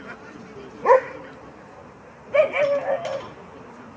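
Dog barking during play: one sharp bark about a second in, then a quick run of barks about a second and a half later.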